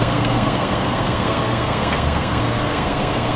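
Steady outdoor background noise: a constant low hum under an even hiss, with no distinct events.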